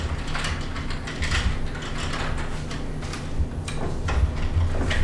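Computer keyboard typing: irregular clicking of keys, over a low rumble that gets louder about two-thirds of the way through.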